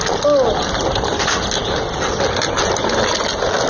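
Small Radio Flyer tricycle rolling over pavement, its wheels and frame giving a steady run of irregular clicks and rattles. A short high voice sounds about half a second in.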